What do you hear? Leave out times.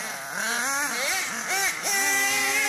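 Small two-stroke nitro engine of a radio-controlled monster truck revving hard and repeatedly, its high-pitched buzz rising and falling in quick glides as the throttle is worked.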